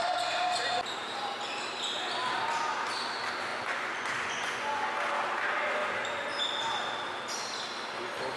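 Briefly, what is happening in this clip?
A basketball being dribbled on a hardwood gym floor during play, with repeated bounces and the voices of players and spectators around it.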